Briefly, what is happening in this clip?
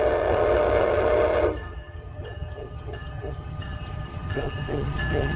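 Union Pacific diesel freight locomotive horn sounding as the train approaches and passes.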